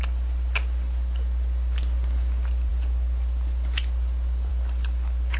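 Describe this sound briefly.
Close-up eating sounds: scattered wet mouth clicks from chewing.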